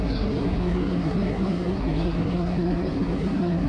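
Scania K230UB bus's rear-mounted diesel engine idling steadily while the bus stands still, heard from inside the rear of the cabin, with a constant hum over a low rumble.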